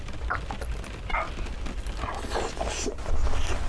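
A person drinking makgeolli, with a few separate gulping and swallowing sounds.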